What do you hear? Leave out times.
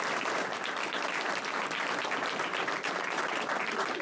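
A roomful of people applauding with dense, steady clapping.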